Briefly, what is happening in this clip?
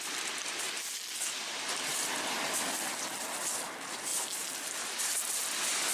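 Surf breaking and washing up a shingle beach: a loud, continuous hiss of water over pebbles that swells and eases as the waves come in.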